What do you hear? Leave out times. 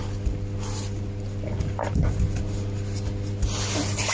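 Gloved hands pressing a battery down into a smartphone frame on a silicone mat.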